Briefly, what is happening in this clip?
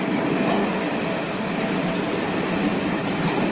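British Rail passenger coaches rolling past and away, with a steady rumble of wheels on rail and a few brief, faint wheel squeals.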